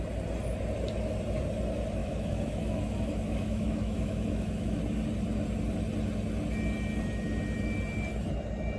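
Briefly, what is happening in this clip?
Diesel engine of a Volvo B9TL double-decker bus idling steadily while stationary at a stop, heard from beside the bus.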